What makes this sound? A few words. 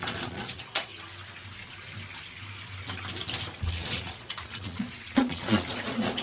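water tap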